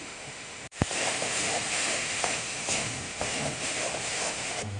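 Spiced masala frying in hot oil in a kadai, sizzling loudly while it is stirred with a metal spatula that scrapes the pan now and then. The sizzle starts abruptly about a second in and drops away near the end.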